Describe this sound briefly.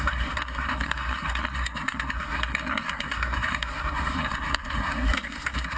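Wind buffeting a GoPro's microphone on a downhill mountain bike ridden at speed, with the knobby tyres crunching over loose gravel and the bike knocking and rattling over bumps.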